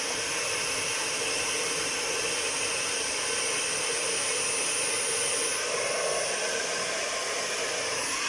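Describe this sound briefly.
Handheld hair dryer running steadily, blowing on a dog's coat; its rushing sound shifts a little in tone as it is waved about.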